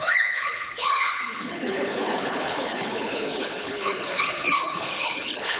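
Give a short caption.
Children's voices on stage: a few high, rising calls.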